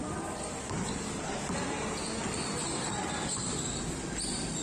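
A basketball bouncing on a hard court floor during a game: two sharp thuds about a second in and again shortly after, with a few lighter knocks later.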